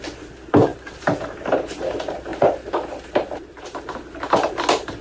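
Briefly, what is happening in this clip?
Steel pipe clamps being laid across a pine board tabletop and set: scattered clanks and knocks of the pipes and clamp jaws against the wood, with clicking from the clamp jaws.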